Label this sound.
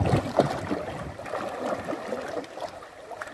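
water splashing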